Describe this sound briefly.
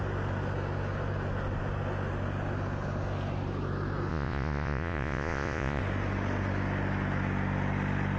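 A 27 hp Force Ox 25 tractor's engine running steadily while it works a front-mounted mini harvester (reaper) through dry crop.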